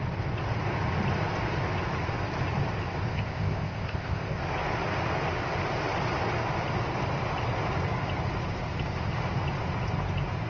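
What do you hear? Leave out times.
Heavy rain on a moving car, heard from inside the cabin.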